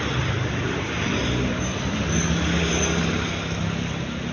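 A motor vehicle engine running, its low hum shifting in pitch, over a steady traffic-like rush.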